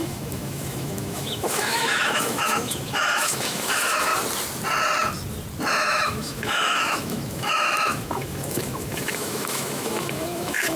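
Kalimero broiler chickens calling: a run of about seven drawn-out clucks, roughly one a second, starting about one and a half seconds in and stopping well before the end, followed by a few faint clicks.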